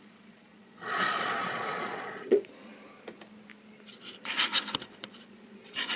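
A model railway locomotive's small electric motor whines for about a second and a half, ending in one sharp click. After that come only scattered light clicks and short rustling noises over a faint steady hum.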